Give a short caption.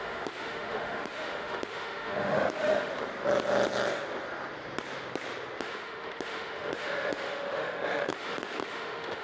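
Aerial fireworks display.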